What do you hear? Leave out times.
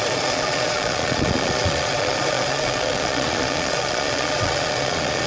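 Steady hiss and low hum of background noise, like a small fan running, with a few faint clicks from handling small parts.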